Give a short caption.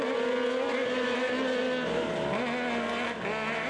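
Several Yamaha YXZ side-by-sides racing on a dirt track, their three-cylinder engines revving up and down, the pitch climbing and dropping again and again as they accelerate and shift.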